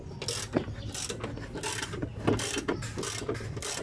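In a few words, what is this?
ratchet wrench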